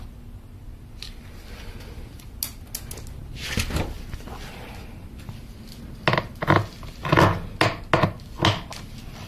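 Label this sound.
cordless drill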